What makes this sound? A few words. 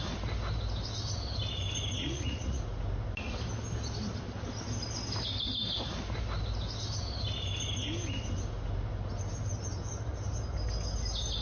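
bird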